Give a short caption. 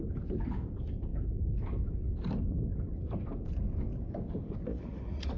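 Steady low rumble of wind on the microphone aboard a small open boat, with scattered short knocks and clicks as a clamp-on rod holder and tackle are handled.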